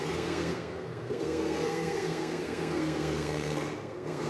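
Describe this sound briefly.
Small kart engine running steadily at speed while the kart circles the Wall of Death. The sound dips briefly several times as the kart goes round the wall.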